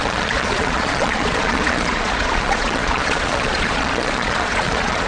Kupiškis, Lithuania, at the river
Just standing at the river